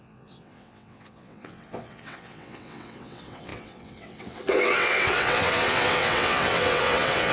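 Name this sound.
cut-off saw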